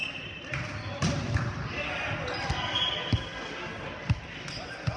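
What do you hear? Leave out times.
Indoor volleyball play in a large echoing gym: players calling out, sharp slaps of hands hitting the ball and the ball striking the floor, and short high-pitched sneaker squeaks on the hardwood court.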